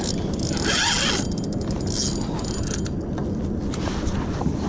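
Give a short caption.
Wind rumbling on the microphone and water lapping against a plastic sit-on-top kayak at sea.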